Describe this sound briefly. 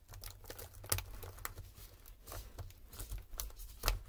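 Plastic clicks and taps of a Lenovo laptop keyboard being handled, laid into the palm rest and pressed down key by key to snap it into place.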